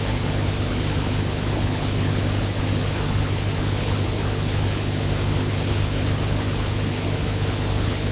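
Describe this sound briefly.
Steady hiss with a low, unchanging hum beneath it and no other sound. This is the noise floor of an old film-to-video transfer with no soundtrack.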